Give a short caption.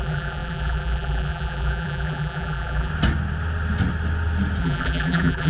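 Bobcat S205 Turbo skid steer loader's turbo diesel engine running steadily.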